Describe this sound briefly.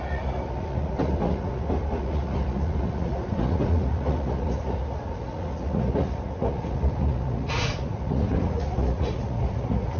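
Passenger train running, heard from inside the carriage: a steady rumble of wheels on rail with clickety-clack over the rail joints and occasional sharp knocks.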